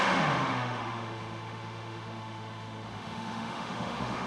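Ferrari engine starting up: it fires with a brief rev flare that falls away within about half a second, then settles into a steady idle.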